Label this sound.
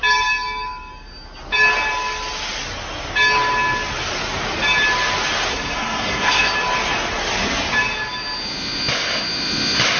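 steam locomotive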